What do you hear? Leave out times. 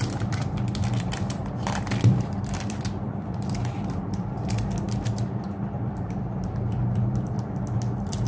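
Foil booster-pack wrappers crinkling and tearing as trading card packs are opened by hand, with a few sharper snaps, over a steady low hum.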